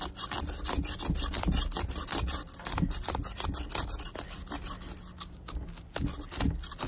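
Kitchen knife scraping the large scales off a common carp, in many quick, uneven rasping strokes.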